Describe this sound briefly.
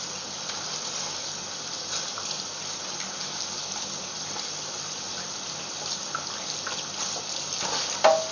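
Kitchen tap turned on and running steadily into a metal sink as raw prawns are rinsed and peeled under the stream.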